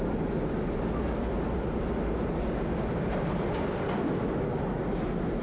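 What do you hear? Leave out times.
1930s vintage subway train running on the track, heard from inside the car: a steady, loud rumble of wheels and running gear.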